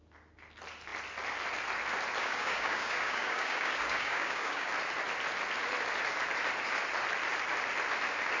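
The last piano chord dies away, then audience applause breaks out about half a second in, swells, and holds steady.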